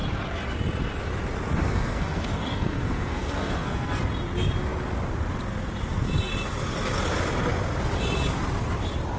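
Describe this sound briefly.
Steady road traffic noise from passing cars and other motor vehicles.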